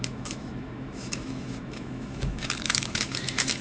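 A few faint clicks of cards being handled, then, from about two and a half seconds in, the crinkling and tearing of a 2023 Bowman baseball card pack's foil wrapper being ripped open, growing louder toward the end.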